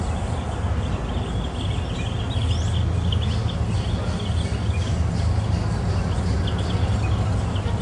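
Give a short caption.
Outdoor square ambience: a steady low rumble of distant traffic under many small bird chirps.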